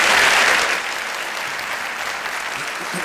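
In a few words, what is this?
audience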